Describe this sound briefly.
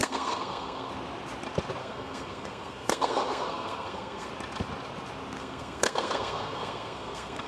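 Tennis racket striking the ball on groundstrokes.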